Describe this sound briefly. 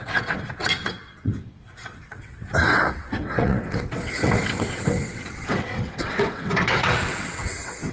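Irregular metallic clicks, clinks and scraping as a Ford Model T's timer is taken off the front of the engine and handled, its wires and metal parts knocking together.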